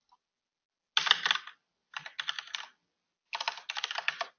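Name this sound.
computer keyboard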